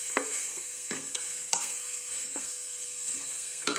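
A spatula scraping and knocking against a metal pot as okra is stirred into a thick spiced tomato masala, with a few separate strokes and then a quick cluster of knocks near the end. A steady sizzle of the frying runs underneath.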